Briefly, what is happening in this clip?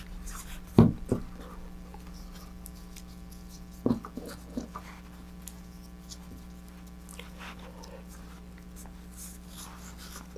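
Handling noise from knotting a rocket shock cord on a cutting mat: scattered knocks and rustles of cord and parts.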